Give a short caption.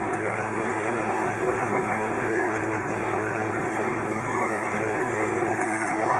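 Steady cabin noise inside a Boeing 767-400ER rolling along the ground after landing: its engines running at low power with a constant hum, over the even rumble of the airframe and air system.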